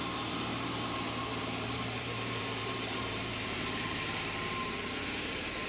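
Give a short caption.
Loaded Mitsubishi Fuso 220PS dump truck's diesel engine running steadily under load as the truck pulls slowly past and away, a low drone with a steady high whine over it.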